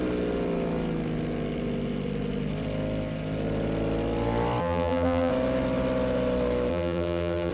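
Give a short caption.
Ducati Panigale V4 R's V4 engine under race load.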